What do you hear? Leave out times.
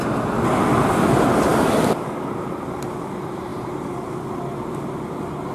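Road traffic with buses: a double-decker bus passing close.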